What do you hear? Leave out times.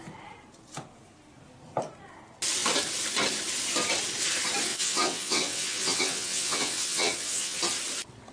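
Stir-frying in a black iron wok: hot oil sizzling loudly while a metal spatula scrapes and knocks against the pan.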